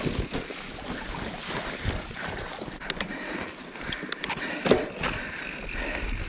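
Mountain bike rolling along a dirt trail: steady tyre noise and wind on the microphone, with a few sharp clicks and rattles from the bike.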